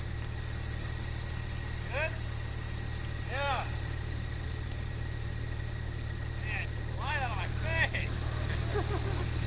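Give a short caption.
A vehicle engine idling steadily as a low hum, with a few short, distant voices calling out.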